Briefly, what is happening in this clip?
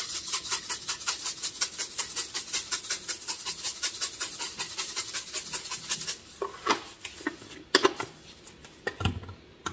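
A seasoning shaker shaken rapidly over raw chicken thighs.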